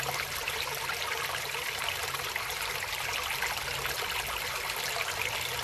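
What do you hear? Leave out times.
Mountain stream running steadily with a fine trickling, its water flowing through an opening in partly melted ice.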